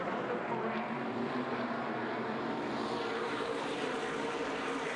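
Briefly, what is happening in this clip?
A pack of SK Modified race cars running together at speed, many small-block V8 engines overlapping and rising and falling in pitch as the field passes through the turn.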